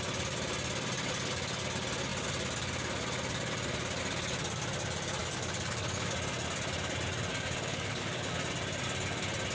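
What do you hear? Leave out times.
A small fishing boat's engine running steadily at a constant speed, with a dense, even drone.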